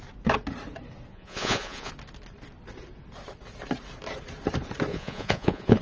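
Plastic packaging crinkling and rustling in irregular bursts as items are lifted out of a cardboard shipping box, with a longer rustle about two seconds in and a couple of sharp taps near the end.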